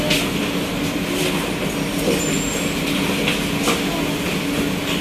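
Steady interior hum of a Kawasaki–CRRC Sifang C151A metro train at a station platform with its doors still closed, with a constant low tone and a few faint light clicks.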